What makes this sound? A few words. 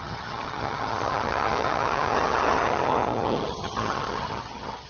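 dog, vehicle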